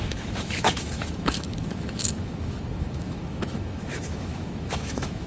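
Footsteps on sand scattered with dry leaves: a few irregular steps and leaf rustles, over steady background noise.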